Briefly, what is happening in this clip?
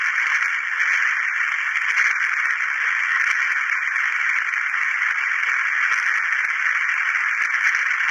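Steady hiss of radio static, white noise from a tabletop radio tuned between stations, unbroken throughout with only faint crackles now and then.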